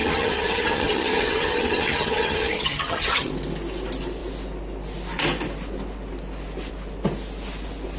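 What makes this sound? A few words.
water tap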